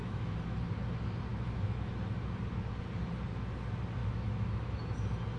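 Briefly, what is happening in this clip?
Steady low rumbling hum of room background noise, with no distinct events.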